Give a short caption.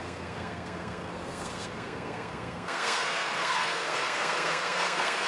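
Car assembly plant floor noise: a steady mix of machinery drone, air hiss and faint clatter.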